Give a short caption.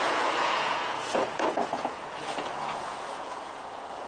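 Wooden stand knocking as it is handled and set down.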